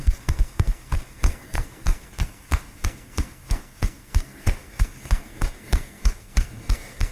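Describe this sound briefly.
Hands tapping and patting rhythmically on a patient's bare neck and back during manual soft-tissue work.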